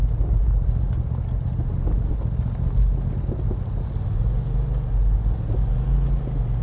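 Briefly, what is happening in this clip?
Jeep Wrangler's engine running at crawling speed on a rocky, sandy trail.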